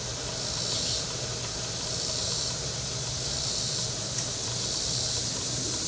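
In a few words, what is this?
insects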